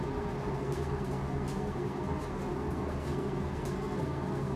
Avram Iancu Square, Cluj-Napoca, Rumänien - Cluj, orthodox cathedral, candel room
Inside the orthodox church in a narrrow cave like hallway, with candels in waterbassins. The sounds of the candles and a permanent ventilation hum.
international city scapes - topographic field recordings and social ambiences